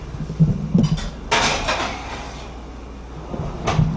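A baking dish of pretzel crust being put into the oven: a few light knocks, then a rasping scrape of about half a second as it slides in, and another knock near the end.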